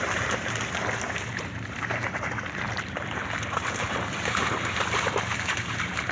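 Dogs wading and splashing through shallow water, a continuous scatter of splashes and sloshes.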